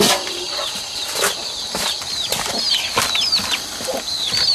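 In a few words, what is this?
birds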